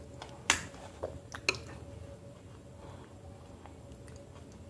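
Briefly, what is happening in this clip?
Close mouth sounds of someone chewing a spoonful of thick multani mitti (Fuller's earth clay) paste, with a few sharp clicks.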